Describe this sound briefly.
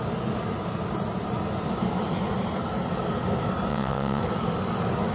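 Su-VGun grill gun torch running with a steady rushing blast of flame, searing the outside of a smoked prime rib.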